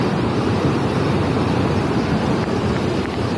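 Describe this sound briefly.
Steady rush of a fast mountain river's white water tumbling over boulders.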